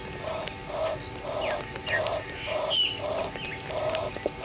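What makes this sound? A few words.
frogs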